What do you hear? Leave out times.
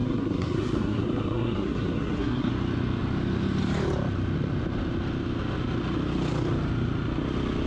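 Dirt bike engine running as it is ridden along a dirt track.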